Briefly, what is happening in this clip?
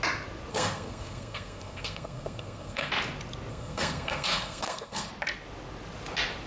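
Wooden chess pieces being set down on a roll-up board on a table, with a chess clock button being pressed.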